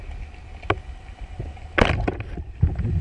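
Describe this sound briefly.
Underwater sound heard through a GoPro housing during spearfishing: a faint steady hum.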